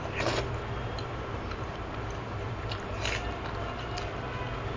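Close-up eating sounds of rice and dal eaten by hand: wet chewing and squishing, with two louder mouth smacks about half a second in and just after three seconds.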